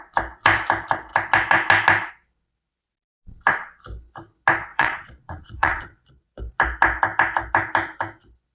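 Kitchen knife chopping garlic cloves on a wooden cutting board. A quick run of knocks, about six a second, is followed by a pause of about a second, then a few slower separate cuts, then another quick run near the end.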